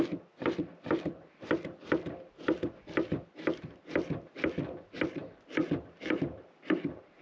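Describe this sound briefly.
Chef's knife slicing a zucchini on a wooden cutting board.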